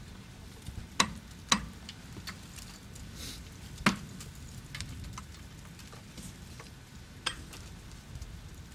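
Rime ice being struck and broken off a frozen steel lattice tower: four sharp cracks, about a second, a second and a half, four seconds and seven and a half seconds in, with lighter knocks and crackling of ice fragments between them, over a steady low rumble.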